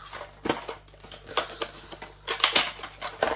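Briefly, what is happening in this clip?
Cardboard miniatures box being opened and its plastic sprue handled: scattered clicks and rustles.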